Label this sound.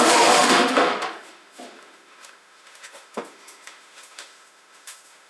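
sheet metal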